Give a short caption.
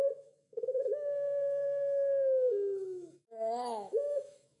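Puter pelung (long-cooing domestic Barbary dove) cooing: a short rising-and-falling note.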